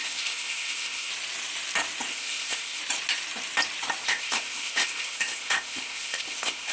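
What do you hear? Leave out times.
Onion, curry leaves and green chilli sizzling in oil in a steel kadai while a steel ladle stirs them, scraping and knocking against the pan.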